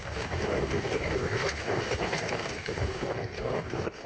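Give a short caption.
Wind rushing over the microphone of a camera mounted on a mountain bike's front fork, mixed with tyre noise and rattling from riding fast over rough ground. It is steady and loud, dipping briefly a few times.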